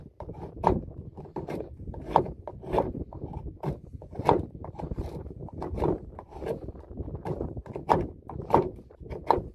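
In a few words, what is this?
knife carving wood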